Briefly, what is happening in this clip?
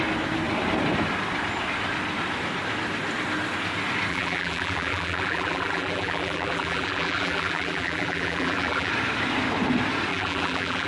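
Ex-Burlington Northern GE diesel locomotives running as they pull an ore train, a steady rumble with faint engine tones.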